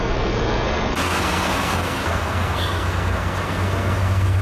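Road traffic noise: a steady low engine hum under a wash of street noise, growing louder near the end.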